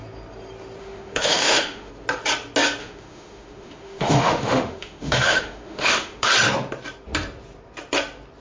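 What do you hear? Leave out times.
Tile mortar being scraped and spread across a terracotta tile floor.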